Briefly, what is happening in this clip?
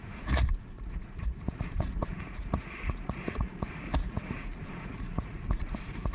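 A horse's hoofbeats on a dirt track, with thuds, tack and case rattles and wind buffeting, heard muffled through a GoPro's case on the moving rider.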